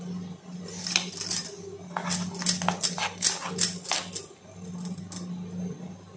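A steel spoon clicks and scrapes against a bowl and a steel tray while scooping a thick moong dal batter and spreading it on bread, about a dozen light clicks in quick succession through the middle of the stretch. A steady low hum runs underneath.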